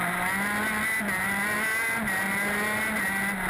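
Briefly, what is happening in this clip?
TM K9B 125 cc two-stroke shifter kart engine at race speed, heard onboard. Its pitch climbs under acceleration and falls away into the corners, over and over, with no letup.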